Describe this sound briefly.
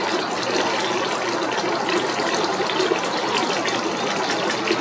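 Steady trickling, running-water noise, with a few short high chirps.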